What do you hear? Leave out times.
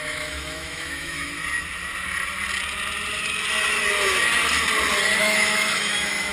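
Rotax Max 125 kart's single-cylinder two-stroke engine running on track, its pitch rising and falling as the throttle is opened and closed, with wind on the on-board microphone.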